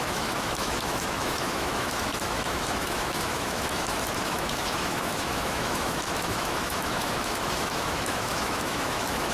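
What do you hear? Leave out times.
Steady rain falling, an even hiss with scattered individual drops ticking sharply through it.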